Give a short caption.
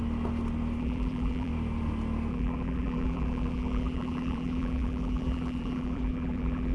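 An ATV's engine running at a steady speed while being ridden, its pitch holding level with no revving.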